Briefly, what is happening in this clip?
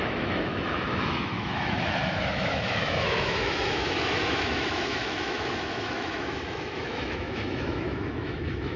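Blue Angels F/A-18 fighter jets flying past overhead, their jet engines loud.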